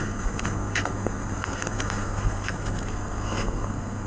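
About a dozen sharp, irregularly spaced clicks over a steady low hum.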